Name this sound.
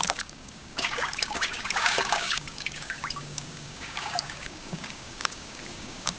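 water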